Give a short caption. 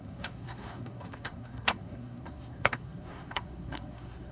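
Clicks and light metallic rattles of a MacBook Pro's aluminium bottom panel being fitted back on and pressed into place by hand.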